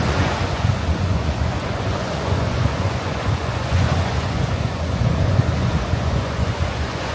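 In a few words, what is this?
ocean waves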